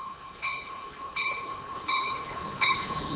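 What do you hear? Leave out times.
A Metra Electric commuter train approaching and pulling into the station.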